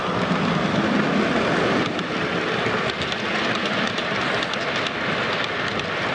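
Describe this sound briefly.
Model trains running under DCC sound: diesel engine sound played through the locomotives' loudspeakers, mixed with the clicking of wheels over rail joints and pointwork, growing gradually louder as a freight train of covered steel-coil wagons passes close by.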